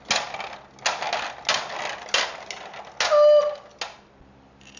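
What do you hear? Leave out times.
A string of firecrackers going off.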